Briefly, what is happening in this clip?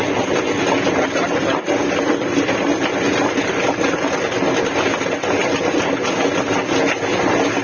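Drum-type chicken plucker running: its motor spins the rubber-fingered base plate while a broiler tumbles against the steel drum, making a loud, steady hum with faint scattered knocks.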